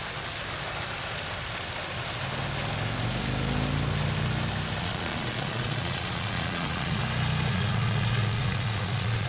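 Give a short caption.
A steady rushing noise, like water or rain, under the low hum of an engine running.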